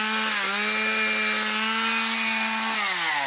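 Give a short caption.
Stihl two-stroke chainsaw running at high revs while carving into a wooden post, its pitch sagging and recovering as the chain bites into the wood.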